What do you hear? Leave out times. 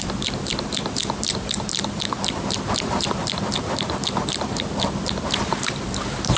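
Close-miked ASMR mouth sounds.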